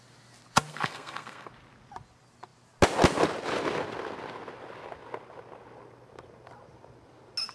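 A consumer aerial firework shell fired from a mortar tube: a sharp launch bang about half a second in, then a louder bang about two seconds later as the shell breaks, with a long fading tail after it.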